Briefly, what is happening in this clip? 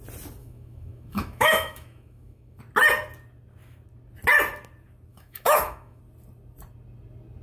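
10-week-old French Bulldog puppy barking.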